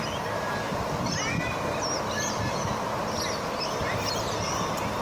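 Birds calling: many short chirps and whistles at irregular intervals, a few of them rising, over a steady low background rumble.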